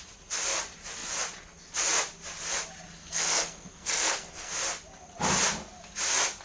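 A toddler's plastic sandals scuffing and slapping on a concrete floor with each step: a steady run of short hissy scuffs, about one and a half a second, with a heavier one near five and a half seconds in.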